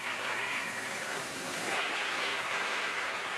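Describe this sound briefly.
Motorboat under way on open water: a steady rush of wind and water over the low hum of its engine.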